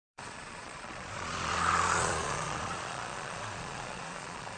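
A road vehicle's engine running close by. It cuts in abruptly about half a second in, grows loudest a second or so later, then settles to a steady hum.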